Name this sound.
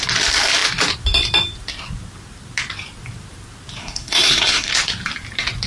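plastic bag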